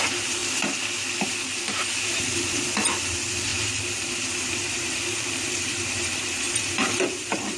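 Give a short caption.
Chicken frying in oil on a tawa, sizzling steadily, while a steel spatula stirs it with scrapes and sharp clicks against the pan.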